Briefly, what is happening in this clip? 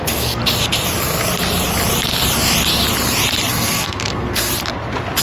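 Aerosol spray paint can fitted with a wide Big Shotty Ultra cap, hissing as it sprays thick strokes of paint onto a wall. The spray runs in long stretches with many brief breaks where the cap is let go.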